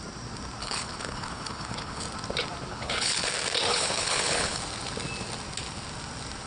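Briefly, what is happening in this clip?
Wood and charcoal fire crackling under meat grilling in a wire basket.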